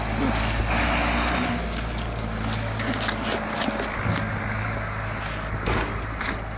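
International 1455 XL tractor's six-cylinder diesel, fitted with a Holset turbo, running at a steady note as it drives away, growing slowly fainter with distance. A few sharp light clicks sound over it.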